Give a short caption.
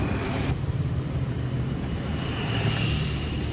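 Road traffic passing close by: engines rumbling and tyre noise from vehicles on the street.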